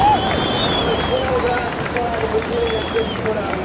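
Steady rush of breaking ocean surf, with faint voices in the background.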